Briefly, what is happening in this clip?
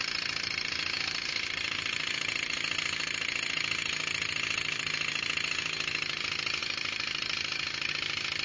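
Two-cylinder thermal-lag Stirling engine running unloaded, with its generator removed, at about 1,000 RPM: a steady, fast, even mechanical clatter from the spinning flywheel and crank mechanism.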